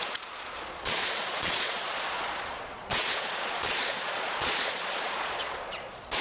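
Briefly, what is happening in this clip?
Handgun shots fired in quick pairs, about twenty in all, each with a short echo.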